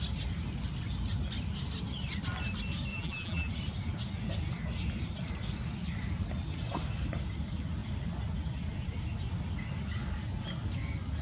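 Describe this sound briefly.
Outdoor ambience: scattered short bird chirps.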